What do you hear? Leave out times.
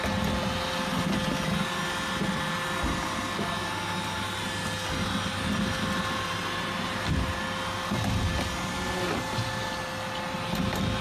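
iRobot Roomba robot vacuum cleaner running steadily with its motor hum and whine, and a few short sharp knocks.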